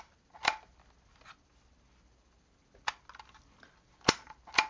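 Handheld embossing label maker being squeezed to punch letters into label tape: about five sharp, loud clicks spread irregularly, with fainter ticks between them.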